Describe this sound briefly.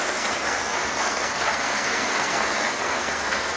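1915 Bing gauge 1 spirit-fired live steam locomotive running along its track with a steady hiss of steam. The hiss includes steam leaking from the front of the locomotive.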